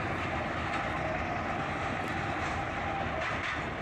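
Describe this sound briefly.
Freight train of tank wagons rolling away: a steady rumble of wheels on rail that slowly fades.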